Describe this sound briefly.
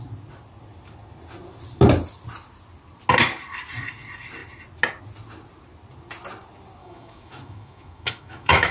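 Metal teaspoon clinking against a small ceramic bowl, with knocks of things set down on a tray: about ten short, sharp clinks and taps at irregular intervals.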